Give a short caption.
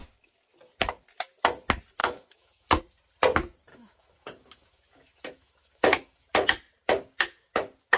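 Machete blades chopping and splitting green bamboo poles.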